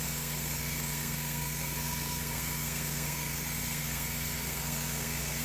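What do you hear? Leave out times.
Pressure washer running steadily, its motor humming under the hiss of the water jet on concrete.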